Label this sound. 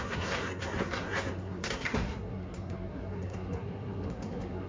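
power tool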